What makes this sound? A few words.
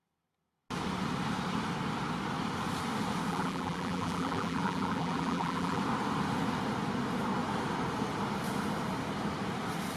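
background noise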